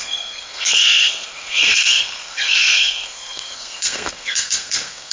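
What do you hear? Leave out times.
Male superb bird-of-paradise courtship display.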